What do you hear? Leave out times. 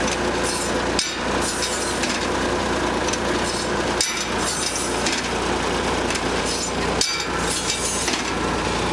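Tractor running while it pulls a plastic tunnel layer, its steady engine noise mixed with continual clattering and knocking from the implement.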